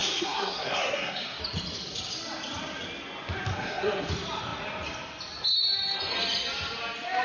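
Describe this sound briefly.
Live basketball game sound in a gym: the ball bouncing on the hardwood court and players' and spectators' voices echoing in the hall.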